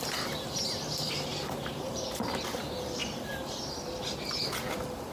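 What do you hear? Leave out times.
Small birds chirping and twittering over a steady low hum, with a few sharp knocks.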